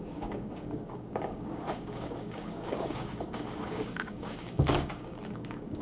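Cardboard box being handled, with light rustles and taps, then a single thump about four and a half seconds in as a plastic bag of diamond-painting gem packets drops out of the tipped box onto a wooden table.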